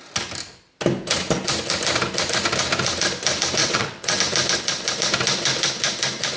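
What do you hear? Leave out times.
Triumph Gabriele 25 manual typewriter being typed on: long runs of rapid key and typebar clacks, broken by short pauses between lines. A few scattered clicks come first as the paper is wound in.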